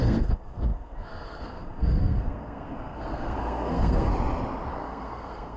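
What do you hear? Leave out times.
Irregular rushes of noise and low thumps from air hitting the microphone, with no steady engine note.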